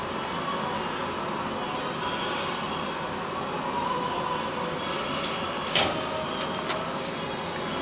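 Steady mechanical background hum, with one sharp click about six seconds in and a few fainter ticks around it.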